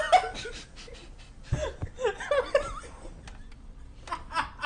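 Two young men laughing hard together, in bursts of chuckling and snickering, with a thump about two seconds in.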